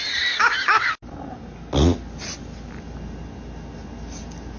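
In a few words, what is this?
dog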